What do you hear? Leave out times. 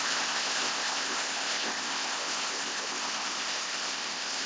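Henri Studio three-tier Renaissance fountain running: water spilling from its tiers and splashing steadily into the Grando basin.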